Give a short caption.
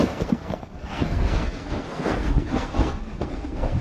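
Scraping and rustling of a person crawling over loose rock and gravel, clothing brushing against stone, with small irregular knocks of shifting stones.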